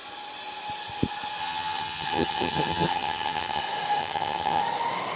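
Automated electric subway train pulling into an elevated station: a steady electric whine that grows louder and steps up in pitch about four and a half seconds in, with a few dull knocks near the middle.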